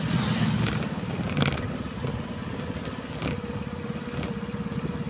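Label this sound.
motorcycle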